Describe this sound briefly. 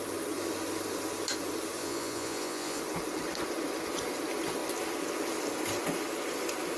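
Sesame balls (buchi) deep-frying in a pot of oil, the oil bubbling steadily.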